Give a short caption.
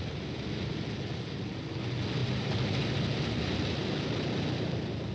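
A Vickers Wellington bomber's radial piston engines running steadily on the ground with propellers turning, on their first run after the aircraft was built.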